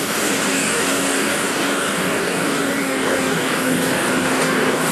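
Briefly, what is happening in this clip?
Diesel milk tanker truck and trailer climbing a steep hill road under load.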